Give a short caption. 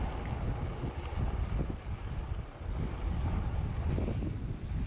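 Wind buffeting the microphone of a camera on a moving bicycle.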